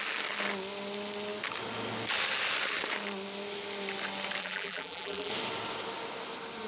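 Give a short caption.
Bissell upright vacuum cleaner running on carpet, its motor hum shifting in pitch as it is pushed back and forth. Plastic beads click and rattle as the brushroll picks them up.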